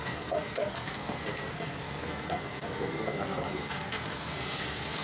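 Diced onion and ginger sizzling in butter in an aluminium pot, stirred with a metal ladle that knocks and scrapes against the pot a few times, loudest about half a second in. Chopped tomatoes go in about three and a half seconds in, and the sizzle turns brighter and louder near the end.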